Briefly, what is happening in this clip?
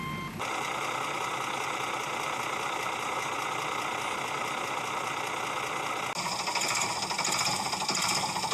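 Heavy vehicle sounds.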